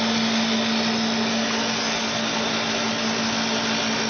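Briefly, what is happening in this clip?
Two-spindle CNC wood lathe running, its knives cutting two spinning wooden walking-stick blanks at once: a steady machine hum with one strong low tone under a dense hiss of cutting.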